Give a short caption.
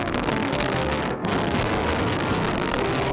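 Freefall wind rushing over the camera's microphone during a tandem skydive: loud, steady buffeting with no let-up.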